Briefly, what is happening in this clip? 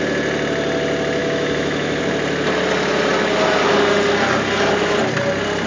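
Skid steer loader engine running steadily as the loader drives slowly up to the tractor.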